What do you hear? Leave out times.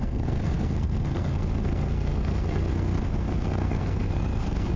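Motorcycle engine running steadily at cruising speed, mixed with heavy wind and road noise on a bike-mounted microphone.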